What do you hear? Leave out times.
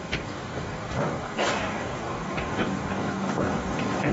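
Vega EVX's upward-opening door being unlatched and raised.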